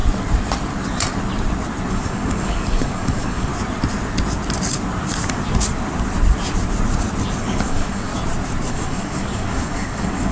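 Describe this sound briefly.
Oil pastel rubbed and scraped across paper in shading strokes, with faint rustling of the sheet and a few light ticks.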